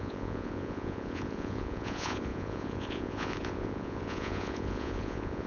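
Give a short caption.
Close-miked chewing of a spicy chicken drumlet.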